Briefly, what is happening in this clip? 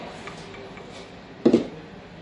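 Kitchen handling sounds.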